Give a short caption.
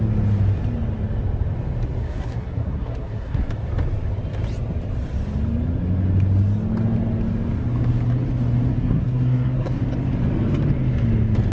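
Car engine and road rumble heard from inside the cabin while driving, steady and low.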